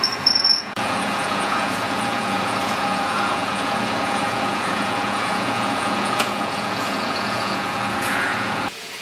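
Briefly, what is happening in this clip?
Metal lathe running, turning a steel shaft while the cutting tool turns down a step in it: a steady machine hum with a held tone.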